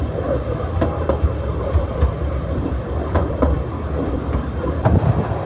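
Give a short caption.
Narrow-gauge railway carriage running along the line, its wheels clattering steadily over the rail joints.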